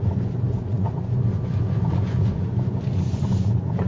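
Tyre and road rumble inside a Tesla electric car's cabin as it rolls over a rough, potholed road, a steady low drone with no engine sound. A brief hiss about three seconds in.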